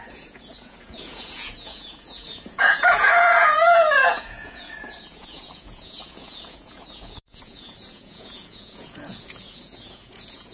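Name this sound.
rooster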